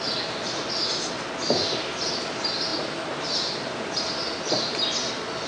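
A bird chirping over and over, about two short high chirps a second, over steady background noise. A soft knock comes about two seconds in and another near the end.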